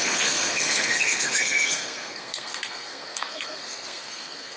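Jungle-style nature ambience: short high bird-like chirps over a steady insect hiss for about two seconds, then quieter, with a few scattered sharp clicks.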